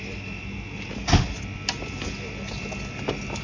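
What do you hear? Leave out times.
Footsteps and knocks from handling a phone camera while walking along a garden path: a few scattered thumps.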